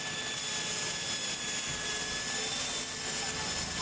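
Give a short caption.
Electric Shuttle RC model helicopter in flight: a steady high whine from its electric motor and drive over the low beat of the rotor blades.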